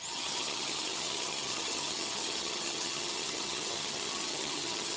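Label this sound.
vacuum cleaner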